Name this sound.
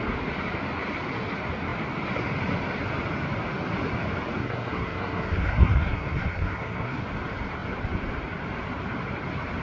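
wind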